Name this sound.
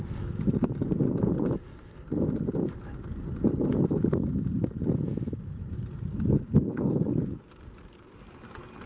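wind noise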